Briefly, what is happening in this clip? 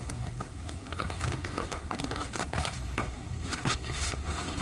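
Packaging being opened and handled: scattered clicks and taps with short bursts of tearing and crinkling, over a low steady hum.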